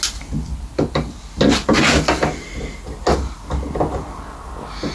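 Small yellow-handled cutters clicking and scraping irregularly as they are worked at the rubber-and-steel strap of an Otto Lock held in a bench vise. The loudest snap is about two seconds in and another comes a little after three seconds.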